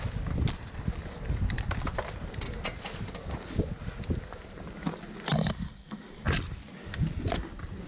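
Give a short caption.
Mountain bike riding over a rough dirt singletrack, heard through an action camera.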